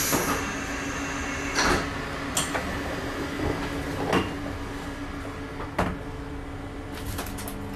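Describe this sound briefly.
JR 651 series electric train standing with its doors open: a steady hum of onboard equipment and a run of short beeps.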